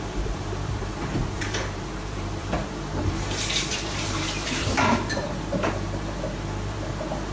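Kitchen tap running briefly at the sink, with a single sharp knock about five seconds in and a few soft clicks.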